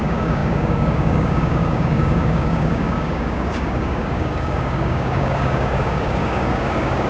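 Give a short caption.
Steady outdoor vehicle and traffic noise with a low rumble and a constant thin whine. After a sudden drop to a quieter background, two sharp clicks sound close together, like a car door latch being opened.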